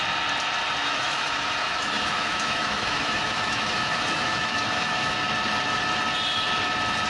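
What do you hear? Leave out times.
CNC milling machine slot-milling a metal ring: the spindle-driven end mill cuts steadily, a continuous whine of several held tones over a hiss of cutting noise.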